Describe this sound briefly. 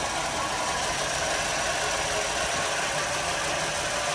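1966 Ford Mustang's inline-six engine idling steadily.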